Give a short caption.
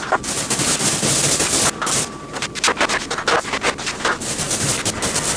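Paint roller on an extension pole rolling wet paint across a ceiling: a continuous rasping, rubbing sound with many small clicks and a few sharper knocks.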